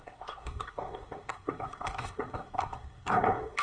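Screwdriver turning a screw into the housing of a Makita E2835 chainsaw: a run of faint small clicks and scrapes, with a few louder clattering knocks near the end.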